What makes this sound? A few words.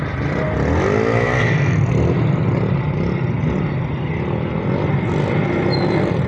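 vehicle engine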